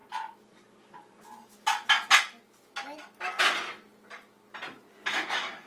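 Dishes and cutlery clinking and clattering in an open dishwasher rack as pieces are taken out. There are several sharp clatters: a quick run of them about two seconds in, another near the middle, and another about five seconds in.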